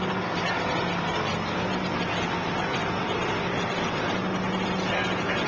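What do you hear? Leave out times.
Excavator's diesel engine and hydraulic pump running steadily, a constant drone with a low hum, under load from a hydraulic pile cutter whose ring of pistons is squeezing a concrete pile.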